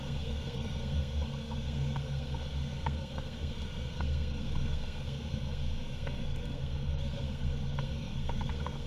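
Steady low drone inside a DG505MB motorglider's cockpit in flight, with faint scattered clicks.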